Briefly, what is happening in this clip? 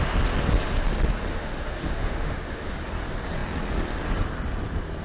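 Wind rushing over the microphone of a camera on a moving automatic motor scooter, over steady engine and road noise.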